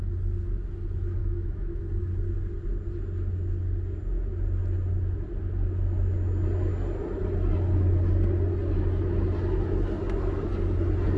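Steady low engine drone of a moving car ferry, heard from inside a car's cabin; it grows a little louder about seven seconds in.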